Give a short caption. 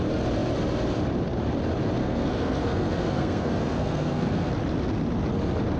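Dirt-track race car's engine running loud and steady, heard from inside the cockpit.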